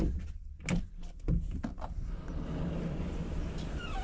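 A sliding balcony door on a cruise-ship cabin being unlatched and slid open, with a few sharp clicks and knocks in the first two seconds. After that comes a steady rush of open-air noise over a low rumble.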